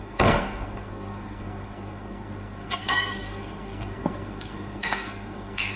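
Kitchenware clinking: a metal spoon and a glass mixing bowl knock against a cooking pot as rice is tipped in. There are about five sharp clinks with a short ring, the loudest about half a second in.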